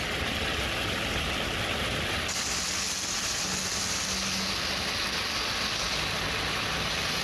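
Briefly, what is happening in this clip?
Chicken and ginger stir-fry sauce simmering and sizzling in a wok.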